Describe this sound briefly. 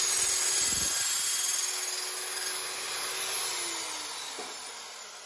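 DeWalt metal-cutting chop saw with a carbide-tipped blade running and cutting through steel closet stock, a loud hissing rasp over a steady motor tone.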